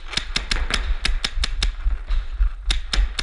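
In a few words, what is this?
paintball marker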